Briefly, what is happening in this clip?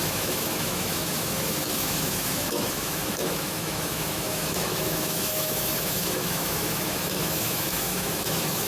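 Potato fries sizzling as they deep-fry in hot oil in a metal kadhai, stirred with a wire-mesh skimmer. The skimmer taps and scrapes against the pan now and then.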